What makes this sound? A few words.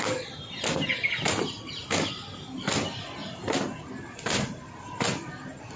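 towel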